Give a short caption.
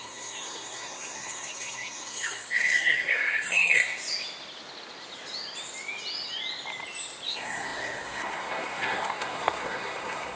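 Steady loud hiss of steam from a standing narrow-gauge steam locomotive.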